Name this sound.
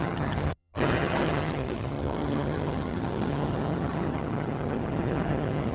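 ocean waves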